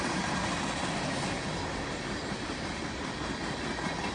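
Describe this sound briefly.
Freight train cars rolling past.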